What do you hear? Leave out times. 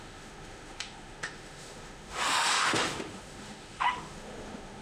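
Asian elephants squeaking.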